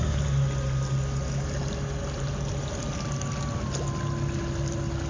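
Engine of a WaterCar amphibious vehicle running as it drives through the water, a steady low drone with a whine that slides and steps down in pitch, over the rush of water against the hull.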